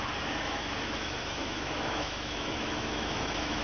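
Steady machinery hum with hiss and a faint low tone, from a large filament-winding machine turning a big composite tank on its mandrel.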